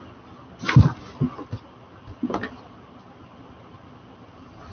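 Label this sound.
ink pad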